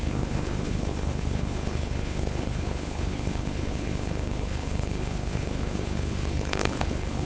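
Steady hiss with a low electrical hum, the background noise of an old videotape recording, with one faint click near the end.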